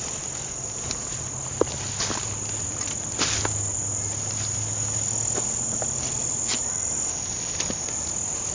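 A steady, high-pitched insect trill held on one note, over footsteps through forest undergrowth with a few sharp snaps.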